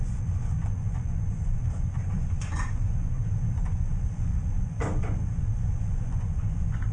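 Classroom background noise: a steady low rumble with two short knocks, about two and a half and four and a half seconds in.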